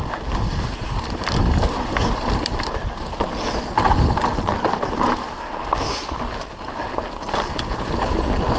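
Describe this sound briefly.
Mountain bike riding fast downhill on a dirt singletrack: tyres rumbling over the trail and the bike rattling, with frequent short knocks from bumps.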